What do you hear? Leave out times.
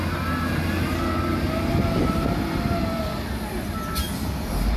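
Diesel engines of heavy earthmoving equipment (dump trucks and a wheel loader) running and changing pitch, with scattered knocks and clatter.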